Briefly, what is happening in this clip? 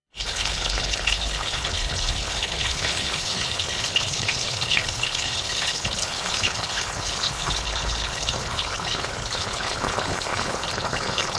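Tomato sauce with fried fish bubbling hard in a pan, a steady crackling sizzle, with a spatula stirring in it now and then.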